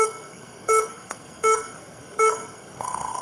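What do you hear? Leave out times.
A laptop's error beep sounding over and over, set off by a cat sitting on its keyboard.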